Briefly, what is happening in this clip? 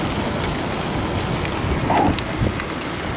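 Bicycle rolling along an asphalt road: steady tyre and wind noise with a few light clicks and rattles from the bike.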